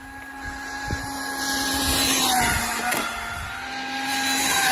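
Arrma Infraction V2 RC car's brushless motor and drivetrain whining at speed. It swells and fades twice, with the pitch dropping as it goes past. A sharp click comes about three seconds in.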